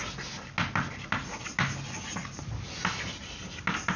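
Chalk writing on a blackboard: a string of irregular sharp taps with light scratching between them as letters are formed.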